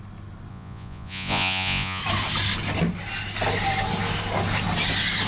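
Servo motors and gears of a Robosen Optimus Prime robot toy whirring as it moves its limbs through an exercise routine, starting about a second in, with a brief higher whine near the middle.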